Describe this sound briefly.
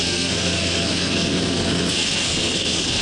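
The small engine and propeller of a motorised hang-glider trike run steadily under heavy wind rush over the wing-mounted microphone.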